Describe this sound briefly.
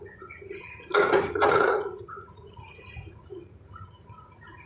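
Pea curry gravy simmering in an aluminium kadai, with small, steady bubbling pops.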